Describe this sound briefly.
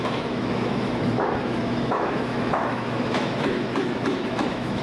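Steady machinery noise in a confectionery factory workroom.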